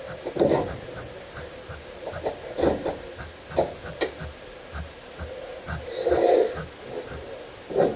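Scattered knocks and short scrapes of hand woodworking tools worked and handled on wood at a workbench.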